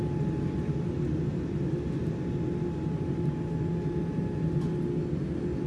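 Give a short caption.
Steady low rumble and hum of an airliner's cabin, with a faint steady whine above it.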